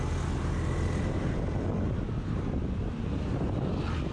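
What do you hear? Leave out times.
Small Honda scooter engine running while ridden through city traffic, its pitch rising and falling gently with speed, over a bed of traffic noise.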